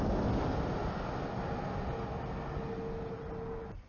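A road train, a prime mover hauling two tipper trailers, passing close and pulling away: heavy engine and tyre noise that slowly fades, with a steady hum in its last couple of seconds, then cuts off sharply just before the end.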